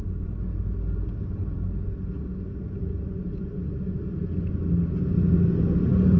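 A motor vehicle's engine running with a low, steady-pitched rumble that grows louder from about four and a half seconds in.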